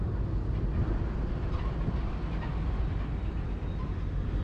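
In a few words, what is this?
tractor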